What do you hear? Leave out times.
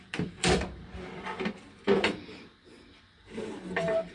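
Plastic basket drawer of an Instant Vortex 6-quart air fryer being pulled out and the basket handled.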